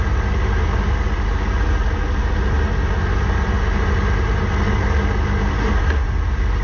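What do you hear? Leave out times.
A motorcycle riding a gravel road at a steady, moderate pace: the engine runs with its pitch rising and falling a little a few times as the throttle changes, over a constant low rumble of wind and tyres on the loose surface.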